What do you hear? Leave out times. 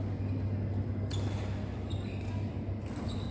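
Badminton racket strikes on a shuttlecock during a rally: a few sharp pops.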